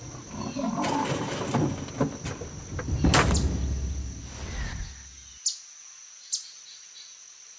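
Trapped leopard growling in a wire cage trap, with a single sharp crack about three seconds in as the tranquilizer dart gun fires. The growl stops abruptly about two seconds later, leaving a quiet stretch with two short, high falling chirps.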